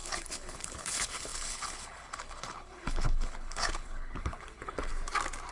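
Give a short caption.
2014 Panini Prizm Baseball foil card packs crinkling and rustling as they are handled and pulled from the box.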